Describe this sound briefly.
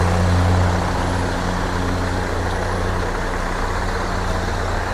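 Heavy Mercedes-Benz truck's diesel engine running as the loaded truck manoeuvres and pulls away slowly.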